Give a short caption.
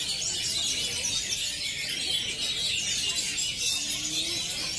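A dense chorus of many caged oriental magpie-robins (kacer) singing at once, a steady tangle of high, fast, overlapping phrases.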